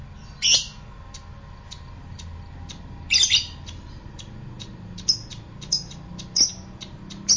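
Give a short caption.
Lovebird giving three loud, harsh calls.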